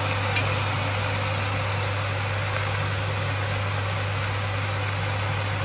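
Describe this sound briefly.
Chicken pieces simmering in their own juices in a stainless steel pot, a steady hiss over a constant low hum.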